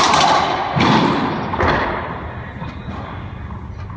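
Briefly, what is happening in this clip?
Racquetball rally: a series of sharp hits as racquet and ball strike and the ball slams into the court walls and floor, each hit echoing around the enclosed court.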